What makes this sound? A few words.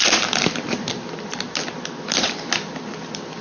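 foil wrapper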